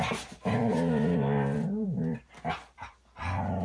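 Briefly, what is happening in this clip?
Standard poodle growling in play: a short growl.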